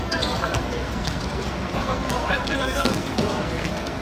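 Players' voices calling out across a football pitch, with a few short sharp thuds of the ball on the hard playing surface, over a steady low background rumble.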